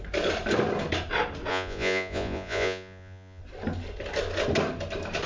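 Dishes and utensils knocking and clattering on a wooden table as they are handled, with a short lull about three seconds in.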